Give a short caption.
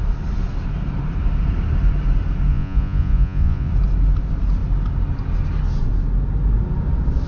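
Subaru Forester e-BOXER mild-hybrid on the move: a steady low rumble of engine and road noise.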